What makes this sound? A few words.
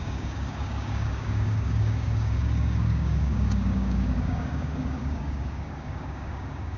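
car engine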